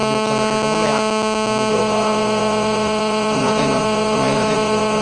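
Loud, steady electrical buzz and hum with a rapid, even pulse, a continuous interference noise in the audio.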